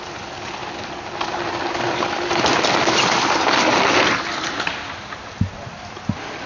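A mountain bike rides past close by on a dirt trail, its tyres crunching over dirt and dry leaves. The sound swells in the middle for about two seconds, then fades away.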